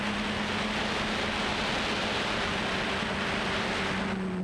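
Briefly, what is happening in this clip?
DJI Phantom quadcopter's electric motors and propellers whining in flight, heard from the camera on board.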